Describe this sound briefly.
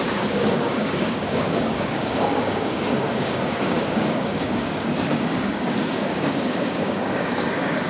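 Norfolk Southern freight train of tank cars and covered hoppers rolling past, its steel wheels clacking over rail joints.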